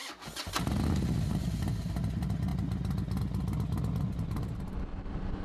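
Motorcycle engine running steadily, after a few sharp clicks in the first second.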